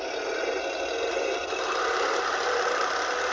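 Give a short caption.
Heng Long Tauchpanzer III RC tank's sound unit playing its simulated engine sound at full volume, a steady, rattling running note.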